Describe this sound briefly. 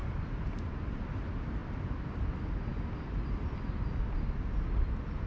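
Steady low rumble of city traffic in an urban park, with faint, short high bird chirps repeating over it.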